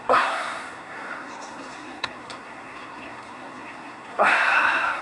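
Two short breathy exhales close to the microphone, one just after the start and a longer one near the end, over a steady electrical hum. A faint click falls in between.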